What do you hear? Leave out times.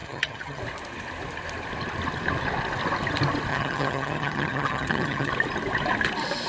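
Scuba diver breathing through a regulator underwater.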